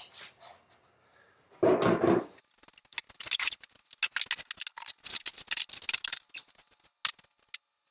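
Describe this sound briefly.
Thin sheet-metal duct fittings scraping, creaking and clicking as they are twisted and pushed together.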